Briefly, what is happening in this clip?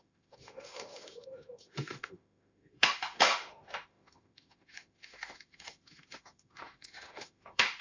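Foil-wrapped Upper Deck hockey card packs crinkling and rustling as they are handled and lifted out of a metal tin, with sharp irregular clicks and knocks.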